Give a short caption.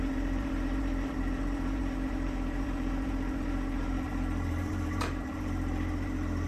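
John Deere 2025R compact tractor's three-cylinder diesel engine running steadily, with small shifts in its tone a couple of times.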